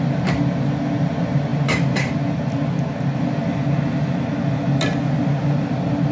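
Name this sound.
ladle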